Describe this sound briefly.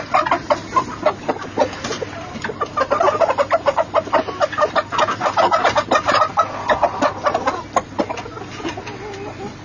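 Bantam chickens clucking in quick runs of short notes, several bursts separated by brief pauses.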